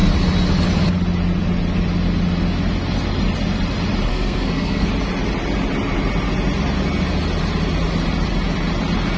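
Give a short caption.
Heavy diesel dump truck engines running at low revs as a loaded eight-wheel tipper truck creeps across the dirt, the engine note shifting a little as it moves.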